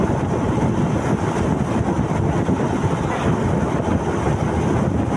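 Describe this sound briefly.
Steady wind noise on the microphone of a moving motorcycle, mixed with road and engine noise.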